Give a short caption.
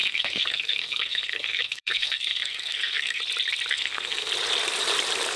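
Frog pieces deep-frying in hot oil in a wok.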